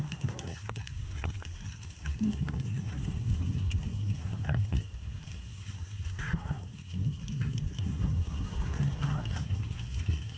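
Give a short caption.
Underwater sound of a scuba dive picked up by a camera in its housing.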